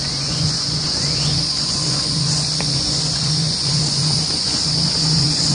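A steady, high-pitched insect chorus.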